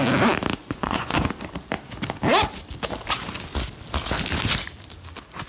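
Backpack zipper being pulled in several short runs, with fabric rustling as the compartment is opened; the loudest run, about two and a half seconds in, rises in pitch.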